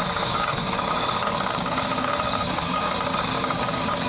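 Steady, loud running noise in the cab of the A1 Pacific steam locomotive 60163 Tornado, an even rushing mechanical din with a faint steady whine running through it.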